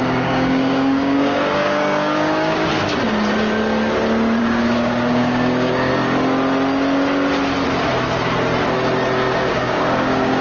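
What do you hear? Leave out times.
BMW E30 SpecE30 race car's straight-six engine at racing load, heard from inside the stripped cabin.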